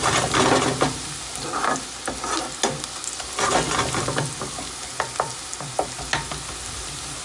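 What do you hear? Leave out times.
Sliced onions sizzling in hot oil in a frying pan as they brown, stirred with a wooden spatula that scrapes and taps against the pan, with a few sharp clicks.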